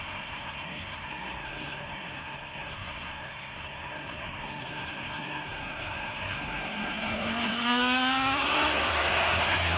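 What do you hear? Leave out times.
Motorcycle engine heard onboard under a heavy rush of wind.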